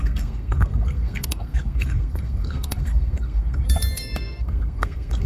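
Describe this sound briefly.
Macaque biting into and chewing watermelon: a run of short crunching clicks over a low rumble.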